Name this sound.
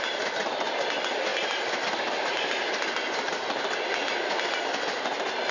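passenger train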